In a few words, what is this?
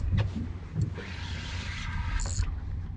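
fishing reel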